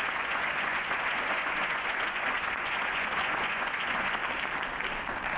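Audience applauding: dense clapping from a large crowd that dies away near the end.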